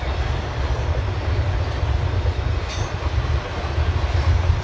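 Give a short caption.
Double-stack intermodal container cars of a freight train rolling slowly past: a steady low rumble of wheels on rail.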